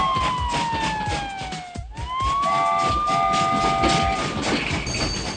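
Police siren wailing: a single tone slides slowly down in pitch, sweeps back up and holds. A chord-like horn sounds in short blasts alongside it, and a brief high two-note tone comes near the end.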